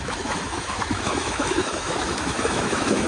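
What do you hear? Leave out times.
A German shepherd and a Labrador running through a shallow canal, the water splashing and churning continuously and growing louder as the dogs come closer.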